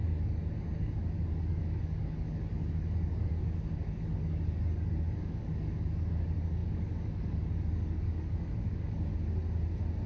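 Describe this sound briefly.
MAN ND323F double-decker bus running, heard from on board.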